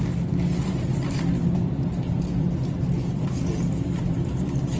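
Steady low hum of a store's background, with faint rustling and light knocks as a shrink-wrapped case of bottled water is handled.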